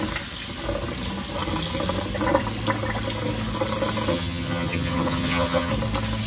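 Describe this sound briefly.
Kitchen faucet running steadily onto a wooden cutting board held under the stream, water splashing off the board into a stainless steel sink as the soap is rinsed off.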